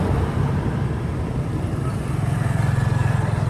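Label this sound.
vehicle engine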